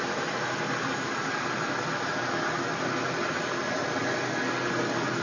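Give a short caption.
Model train running on the layout out of sight: a steady whirr of its electric motor and wheels on the track.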